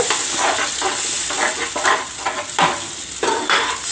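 Slotted spatula stirring and scraping a sizzling onion-tomato masala in a nonstick kadai, the masala frying in oil under a steady hiss. The spatula knocks sharply against the pan three times in the second half.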